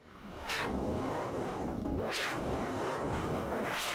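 Very loud, distorted roar of dense noise that swells in over the first half-second and then holds steady, with a whooshing sweep that rises and falls about every second and a half.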